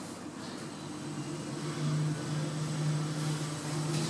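KONE EcoDisc gearless lift machine humming steadily as the car travels between floors. The hum comes in about a second in and grows a little stronger about two seconds in.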